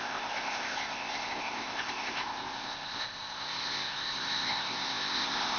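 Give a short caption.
Off-road 4x4's engine running at low speed as it crawls over rock.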